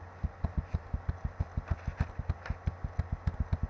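Computer mouse scroll wheel turned steadily, giving a rapid, even run of low thumps, about six a second, over a steady low hum.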